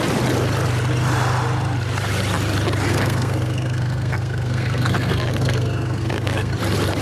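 Boat engine running steadily with a low, even hum over a constant hiss.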